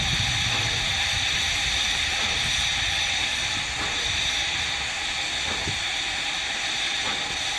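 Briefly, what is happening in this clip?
PKP class Ol49 steam locomotive standing with a steady hiss of steam from its fittings.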